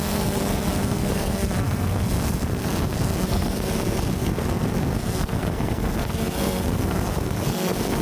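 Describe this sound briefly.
Multirotor drone's electric motors and propellers whirring loudly and steadily, recorded by the GoPro on the drone itself, with heavy rushing air from the rotor wash and wind. The motor pitch drifts up and down as the drone manoeuvres.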